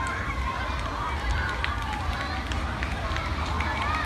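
Distant children's voices, a jumble of faint calls and chatter from a group running, over a steady low rumble.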